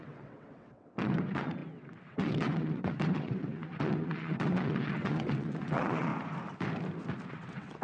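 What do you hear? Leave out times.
Battle gunfire and explosions.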